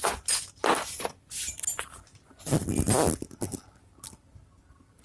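Several short bursts of rustling and scraping, close to the microphone, dying away in the last second or so.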